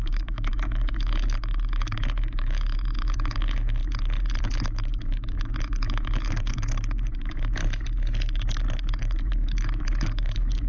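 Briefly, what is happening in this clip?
Mountain bike rolling fast over a rough dirt and gravel track: a constant loud low rumble of tyres and wind on the mounted camera, with a dense rattle of clicks from the bike and loose stones.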